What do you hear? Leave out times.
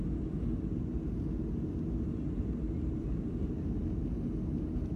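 Cabin noise of a Boeing 737-300 taxiing: a steady low drone from its CFM56 turbofan engines at idle, unchanging in level.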